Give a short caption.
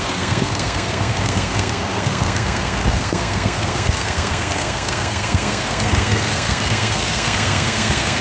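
Model train running on the layout's track.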